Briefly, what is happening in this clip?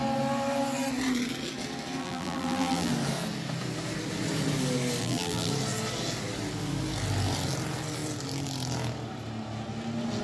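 Several short-track race cars' engines running hard around the oval together, their pitches rising and falling as they accelerate and pass by.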